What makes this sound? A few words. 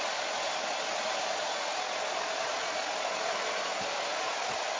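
hair dryer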